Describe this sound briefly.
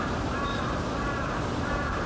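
A crow cawing.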